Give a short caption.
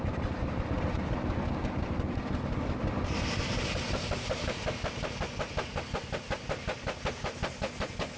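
Steam engine of a steam-powered sawmill running with a steady, rapid rhythmic rumble.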